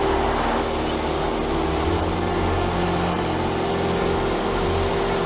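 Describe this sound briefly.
A single-engine high-wing light aircraft's engine and propeller running steadily, heard from inside the cabin.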